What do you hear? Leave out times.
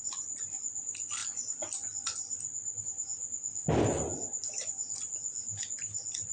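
Eating by hand: soft wet clicks and smacks of fingers mixing khichuri and of chewing.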